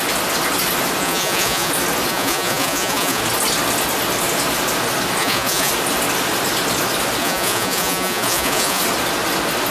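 Kitchen tap running steadily into the sink as hands are washed under the stream, a constant splashing hiss.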